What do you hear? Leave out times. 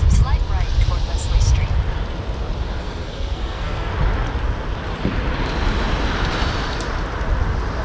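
Wind buffeting the microphone of a camera on a moving bicycle, a gusty low rumble throughout.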